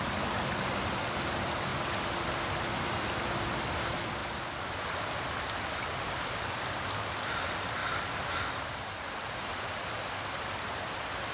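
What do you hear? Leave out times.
Steady, even hiss of water, either a shallow forest creek running or rain falling, with no single event standing out.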